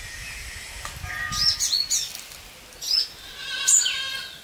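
Small birds chirping: a few quick, sharp falling chirps and some short whistled notes, the loudest about four seconds in.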